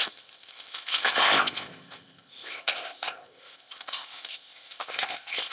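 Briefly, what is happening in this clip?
Split firewood logs knocking and clattering against each other as they are handled and stacked.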